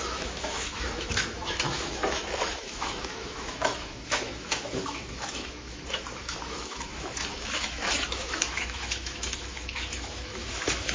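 Scattered light clicks and taps, irregular and a few per second, over a steady low hum.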